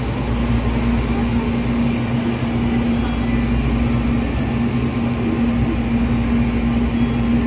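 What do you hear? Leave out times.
Steady hum of cooling machinery, with one constant low drone that does not change.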